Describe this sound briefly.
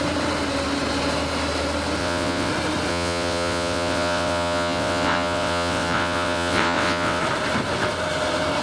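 Diesel engine of a CAT 320C hydraulic excavator running steadily under working load while digging, its pitch rising and falling a little as the arm moves.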